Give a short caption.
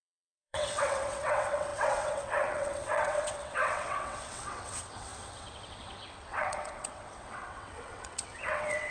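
A dog yelping and whining in short, high-pitched calls, over and over in quick runs.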